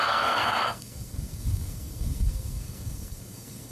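A short soft hiss lasting about a second, then a quiet room with a few faint low bumps.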